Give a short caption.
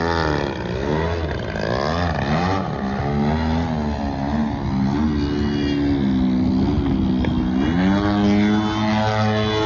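Large radio-controlled aerobatic airplane flying overhead, its propeller drone rising and falling in pitch as the throttle is worked through manoeuvres.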